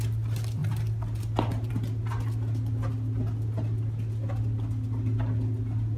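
Hoofbeats of a ridden horse trotting on soft arena footing: dull thuds a few times a second, loudest about one and a half seconds in, then fainter as the horse moves away. A steady low hum runs underneath.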